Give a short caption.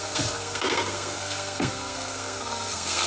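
Tomato puree frying in hot oil in a pan, sizzling as a spoon stirs it through the masala.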